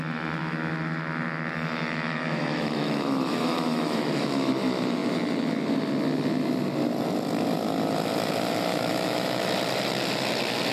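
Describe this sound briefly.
A pack of 110 cc racing motorcycles running at high revs, their engine notes rising and falling in pitch as they pass.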